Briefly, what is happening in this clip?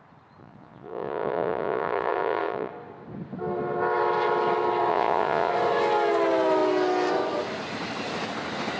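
Amtrak passenger train with double-deck Superliner cars passing close at speed: the locomotive horn sounds two blasts.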